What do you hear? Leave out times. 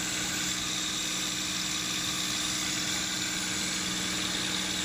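P-51D Mustang's Merlin V-12 engine running steadily in flight, heard from inside the cockpit together with propeller and airflow noise. The drone holds an even pitch and level, with no change in power.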